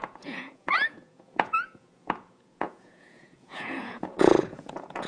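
A person voicing animal noises for toy figurines: short rising squeals and a rough, growl-like breathy burst, which is the loudest sound. Sharp clicks of plastic figures knocking on the table come between them.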